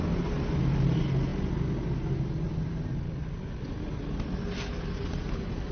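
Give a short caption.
Steady low rumble.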